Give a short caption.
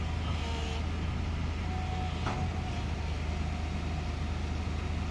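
JCB crawler excavator's diesel engine running steadily with a low hum.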